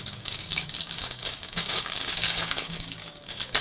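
Foil wrapper of a football trading card pack crinkling as it is handled and torn open by hand, in a dense crackle that gets louder just before the end.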